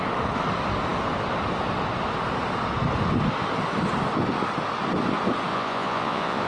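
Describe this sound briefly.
Common guillemots calling at a crowded cliff-ledge colony over a steady background of noise.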